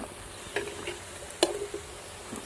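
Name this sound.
skimmer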